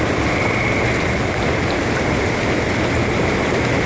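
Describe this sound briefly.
Steady rain falling.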